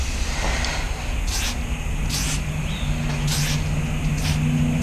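Aerosol spray-paint can hissing in about four short bursts, roughly a second apart, as colour is filled in on a wall. A low steady hum runs underneath.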